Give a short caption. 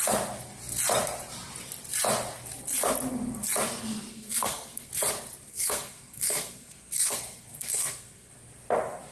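Cleaver-style kitchen knife chopping green onions on a wooden cutting board.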